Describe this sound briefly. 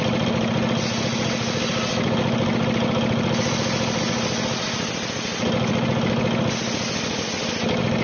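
Large circular sawmill blade, driven by a 24 hp diesel engine, ripping mahogany boards. The engine runs steadily under heavy load.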